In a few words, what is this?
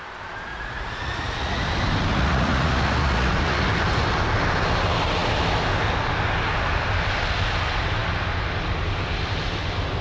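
jet engine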